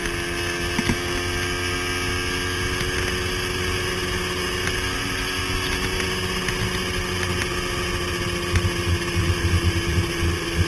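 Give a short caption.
Motorcycle engine heard from the rider's seat: idling.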